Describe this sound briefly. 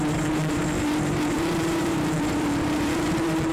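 Electric motors and propellers of a radio-controlled FPV aircraft, recorded by its onboard camera.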